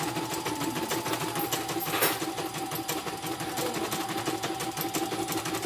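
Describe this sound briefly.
CNY portable computerized embroidery machine running steadily. Its needle stitches in fast, even strokes over a steady motor whine.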